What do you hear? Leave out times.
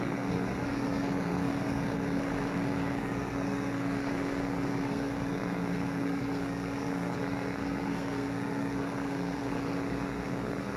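Steady machine hum from the water pumps and filtration of an indoor saltwater pond: one low humming tone with many higher overtones over a faint rushing, unchanging throughout.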